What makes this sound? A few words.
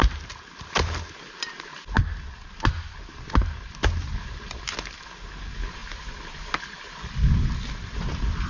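chopping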